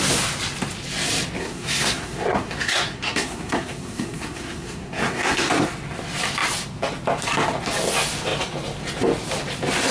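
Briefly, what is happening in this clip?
Cardboard graphics-card box being handled and opened: the inner box slid out of its sleeve and the lid and foam lifted, giving irregular taps, scrapes and rustles.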